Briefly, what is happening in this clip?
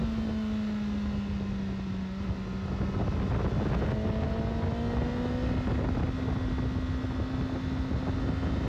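BMW S1000RR inline-four engine running at a steady, near-constant pitch, as at a held cruising speed, with the pitch drifting gently up and down. Fainter rising tones come and go several times over a constant rushing noise.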